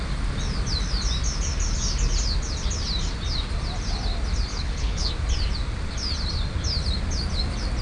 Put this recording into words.
In front of the temple, Traffic Sound, Birdsong sound, Small village, Sony PCM D50+ Soundman OKM II